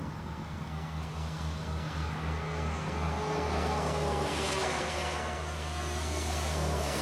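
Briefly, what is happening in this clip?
A motor vehicle driving past.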